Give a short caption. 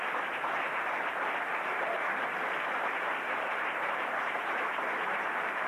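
Theatre audience applauding steadily, many hands clapping at once.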